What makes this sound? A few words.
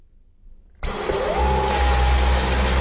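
vacuum cleaner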